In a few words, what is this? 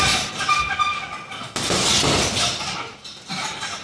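heavy bag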